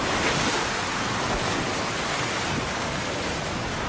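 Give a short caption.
Stormy sea sound.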